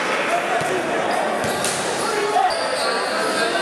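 Live basketball game in a large, echoing gym: a ball bouncing on the hardwood court a few times amid players' shouts and spectators' chatter.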